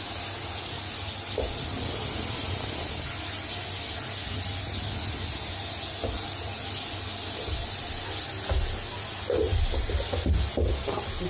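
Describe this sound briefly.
Steady faint hiss with a few single short taps.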